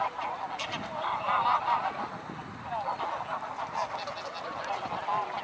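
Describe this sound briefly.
A flock of greylag geese honking and cackling without a break, many calls overlapping.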